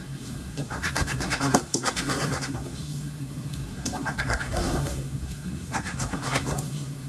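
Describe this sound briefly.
A coin scraping the scratch-off coating of a paper scratchcard, faint, in several short spells of quick back-and-forth strokes with pauses between.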